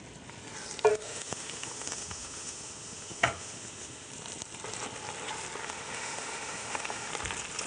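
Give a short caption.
Chicken pieces sizzling steadily as they brown in hot oil with onions in a stainless steel pot, stirred and turned with a wooden spoon.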